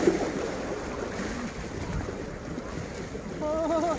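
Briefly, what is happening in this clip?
Wind rumbling steadily on the microphone.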